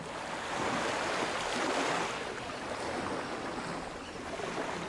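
Waves washing in: a steady rushing hiss that starts suddenly and swells to its loudest about two seconds in.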